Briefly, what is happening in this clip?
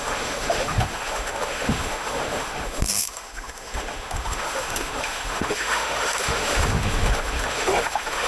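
Small creek running, a steady wash of flowing water with faint gurgles.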